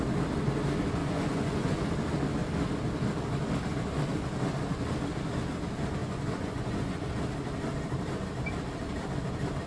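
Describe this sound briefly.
A 1905 Lima Shay geared steam locomotive, No. 5, chugging along under steam, heard close up.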